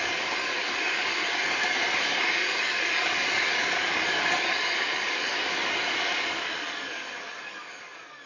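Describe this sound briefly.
Electric hand mixer running steadily, its twin beaters whirring through a runny mixture in a glass bowl.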